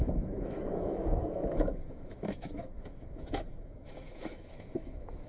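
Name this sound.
gear handling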